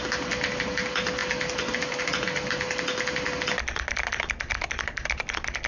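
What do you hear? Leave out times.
Fast, continuous typing on a clicky-switch Keychron Q1 mechanical keyboard: a rapid, unbroken stream of sharp clicks.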